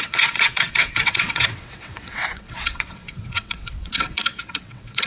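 Rapid light clicks and taps of small metal fastening hardware handled by hand while a replacement control board is secured in a diode laser machine's cabinet. The clicks come thick and fast for the first second and a half, then only now and then, with a few more near the end.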